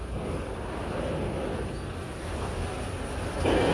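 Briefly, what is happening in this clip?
Autorack freight cars rolling slowly past, a steady rumble of steel wheels on rail.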